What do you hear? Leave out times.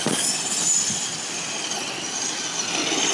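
Traxxas Slash RC truck's motor and drivetrain whining as it drives over grass, the high-pitched whine rising and falling with the throttle.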